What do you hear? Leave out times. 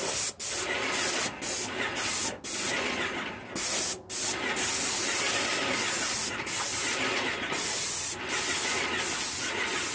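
Avanti airless paint sprayer hissing in repeated bursts as the spray gun's trigger is pulled and released.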